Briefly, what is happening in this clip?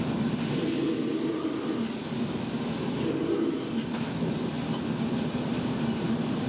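Steady loud roar from the gas burner of a commercial wok range, with food sizzling and frying in the wok as it is stir-fried, and a few faint clicks.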